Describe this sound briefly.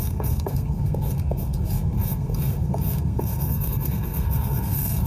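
Green coloured pencil shading on drawing paper: repeated scratchy strokes as the pencil fills in an area, over a steady low hum.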